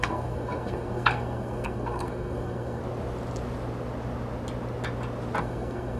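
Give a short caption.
Hex key and wrench clicking against a small stainless bolt and nylock nut while a rock light is tightened onto a steel rock slider: a few light, irregular metal clicks.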